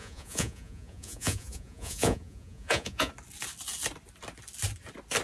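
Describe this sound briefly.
Hands working over a plastic mower seat pan with a plywood insert: scattered small ticks, taps and rubbing as the fingers press along its edges.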